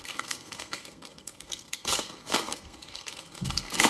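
Silver foil wrapper of a Topps Chrome trading-card pack crinkling and tearing as it is ripped open by hand, in a run of short crackly bursts.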